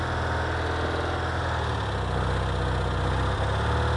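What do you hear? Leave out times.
VW T2 bus engine running steadily with a low hum, its speed wavering slightly now and then.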